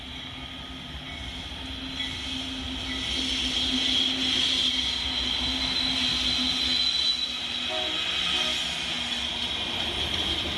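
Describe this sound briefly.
BNSF freight train passing close by.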